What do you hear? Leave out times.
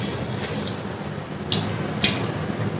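Mouth sounds of eating rice and chicken curry by hand: chewing with about five sharp, wet smacks of the lips and fingers spread through.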